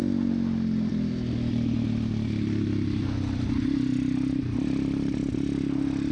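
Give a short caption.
Regulmoto Seven Medalist 150E pit bike's 150cc single-cylinder four-stroke engine pulling on the road.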